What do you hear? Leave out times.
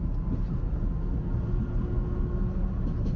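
Steady low rumble of a tram in motion, heard from inside the passenger cabin: wheels running on the rails and the car's running gear.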